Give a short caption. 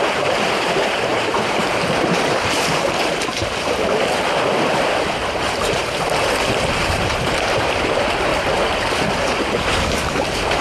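Water splashing and sloshing as a young elephant rolls and wallows in a shallow waterhole, with elephants wading around it. It is a steady churning, swelling and fading, with a few sharper, louder splashes.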